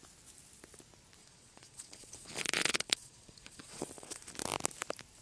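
Close rustling, tearing and crackling of grass as a baby monkey roots about in it, with scattered sharp clicks and two louder rasping bursts, about two and a half and four and a half seconds in.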